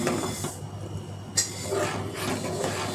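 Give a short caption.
A metal spatula stirring and scraping around a metal saucepan of milk oats thickening on a medium flame: a run of irregular scrapes and clicks.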